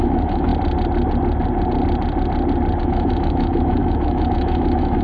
Cronulla, NSW, Australia - Ferry From Bundeena To Cronulla, Contact Microphones On The Metal Rail
Two JrF contact microphones (c-series) to a Tascam DR-680.